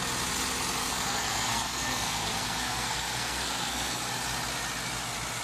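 Mahindra 575 tractors' four-cylinder diesel engines running hard under heavy load, pulling a sand-laden tipper trailer through soft ground, with a steady engine note.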